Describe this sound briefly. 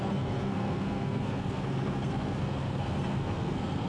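Opel Calibra's engine and road noise heard from inside the cabin while cruising, the engine's hum holding a nearly steady pitch.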